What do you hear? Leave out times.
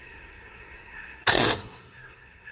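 Steady high-pitched insect buzzing in the trees, broken by several sharp cracks of an air rifle being fired.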